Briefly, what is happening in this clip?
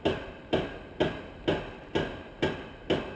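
Kayak being paddled.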